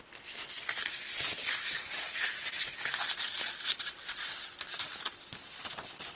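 Paper envelope being torn open by hand: a continuous run of crackly tearing and rustling of paper, easing off near the end.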